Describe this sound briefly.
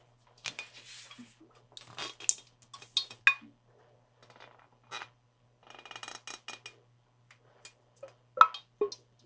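Fingers tapping, scratching and handling a clear skull-shaped water container, making irregular clinks and taps, some with a brief ring. A faint steady low hum runs underneath.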